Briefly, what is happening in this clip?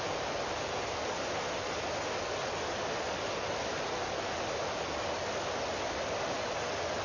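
Steady noise inside a fighter jet's cockpit: a hum with several fixed tones.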